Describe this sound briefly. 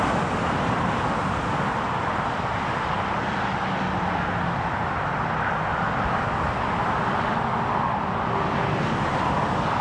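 Convoy of police cars and vans driving past, a steady rush of engine and tyre noise with no siren clearly sounding.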